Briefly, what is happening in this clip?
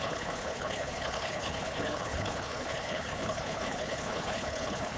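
Cummins six-cylinder turbo diesel of a 1984 Kenworth dump truck idling steadily. A few brief knocks come through it.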